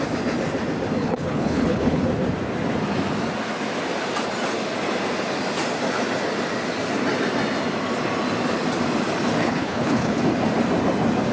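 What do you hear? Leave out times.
Double-stack intermodal container train rolling past: the steady, loud running noise of the well cars' steel wheels on the rails.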